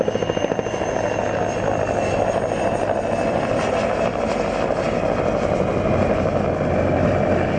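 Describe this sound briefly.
Mil Mi-2 helicopter flying past close, its twin turboshaft engines and rotor heard as a fast steady beat of the blades with a high turbine whine.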